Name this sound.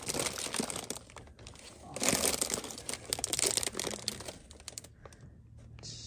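cellophane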